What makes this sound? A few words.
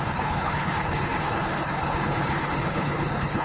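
motorcycle engine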